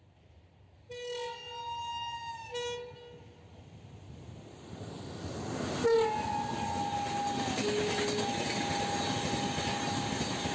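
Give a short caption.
A WAP-7 electric locomotive's horn sounds two short blasts as the train approaches.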